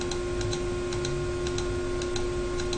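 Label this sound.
computer mouse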